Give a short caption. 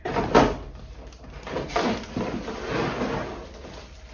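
Handling noises from unpacking a ring light: knocks and rustling as the light's ring.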